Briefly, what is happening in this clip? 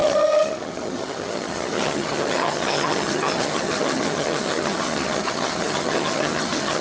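Isle of Man Railway narrow-gauge steam train running along the rails, heard on board as a steady rolling clatter.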